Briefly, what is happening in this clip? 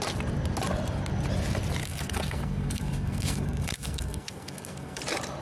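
Wood fire crackling, with sharp cracks and clicks of burning and shifting sticks.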